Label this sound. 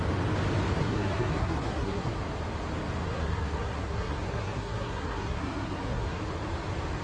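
truck engine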